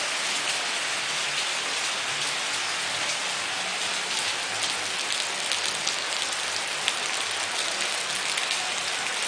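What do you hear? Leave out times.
Heavy rain falling steadily: a dense, even hiss with many small drop hits.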